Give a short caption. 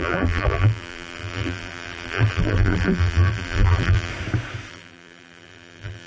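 Water splashing and sloshing against a surfboard as it is paddled through breaking surf, heard from a camera on the board's nose.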